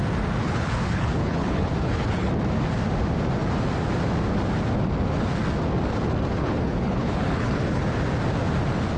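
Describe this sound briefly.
Heavy wind noise on the microphone from a motorcycle at about 155–160 km/h, with the Benelli TNT 300's parallel-twin engine, fitted with an SC Project exhaust, running underneath.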